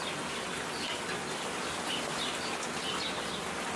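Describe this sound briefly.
Steady light rain, with birds chirping now and then through it and an occasional sharp tick.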